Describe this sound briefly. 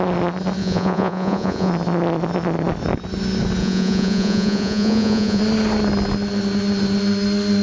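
Small FPV drone's electric motors and propellers whining loudly in flight, the pitch rising and falling as the throttle changes.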